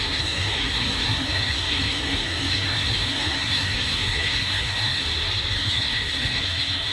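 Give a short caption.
Honda TRX400EX sport quad's single-cylinder four-stroke engine running at steady road speed, with wind rushing over a helmet-mounted camera.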